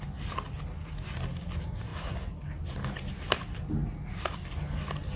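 Wingspan bird cards being handled and leafed through: faint, scattered clicks and flicks of card stock, over a low steady hum.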